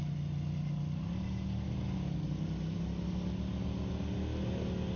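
Side-by-side UTV engine running under load on a climb, rising in pitch about four seconds in.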